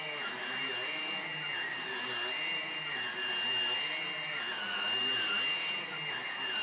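Hoover Blade+ cordless stick vacuum running with its brush roller on. It makes a steady high whine, and its pitch wavers up and down about once a second as it works the floor.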